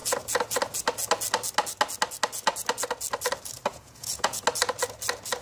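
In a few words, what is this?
ratchet wrench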